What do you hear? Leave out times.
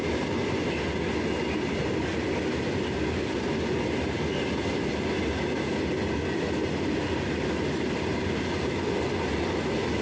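Freight train of covered goods wagons rolling past close by behind an electric locomotive: a steady rumble and clatter of steel wheels on the rails.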